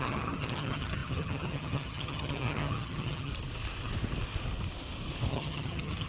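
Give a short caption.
Polygon Siskiu D5 mountain bike descending a dirt trail: tyre noise and constant rattling and knocking over bumps, with wind rushing over the action camera's microphone.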